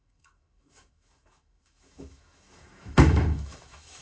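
A soft knock about two seconds in, then one loud heavy thump about three seconds in that dies away over half a second.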